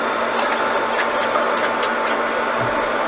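Steady hum and rushing air noise of air-handling machinery, with a few faint clicks as a backpack is handled.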